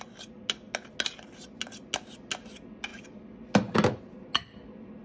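Metal spoon clicking against a pan and plate while mousseline purée is scooped out, the taps coming quickly at first and then thinning out. A louder clatter of kitchenware follows about three and a half seconds in.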